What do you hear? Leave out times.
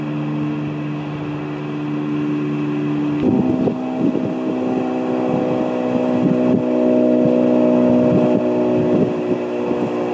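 A steady mechanical hum made of several held tones.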